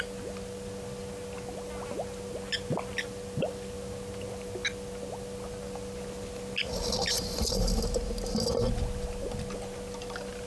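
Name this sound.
ambience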